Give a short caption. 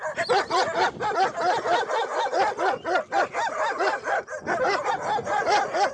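Several Czechoslovakian wolfdogs barking and yipping in rapid, nearly unbroken volleys.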